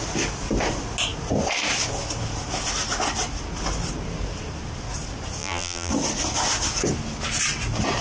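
Scattered light clicks, knocks and rustling of someone handling work gear such as gloves and a respirator, with no power tool running.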